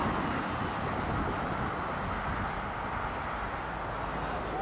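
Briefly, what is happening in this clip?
Jet airliner landing on low final approach, its engines running with a steady loud rushing noise.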